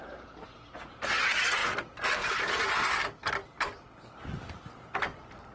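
Upper rafter arm of a manual Carefree RV awning being slid up, making two long metallic scraping rasps, followed by a few short clicks and knocks.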